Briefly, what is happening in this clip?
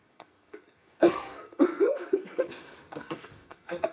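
A few faint clicks.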